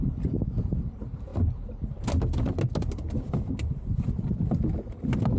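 Wind buffeting the microphone and water slapping against an aluminum boat hull, a dense low rumble, with a run of sharp clicks and knocks from about one and a half seconds in.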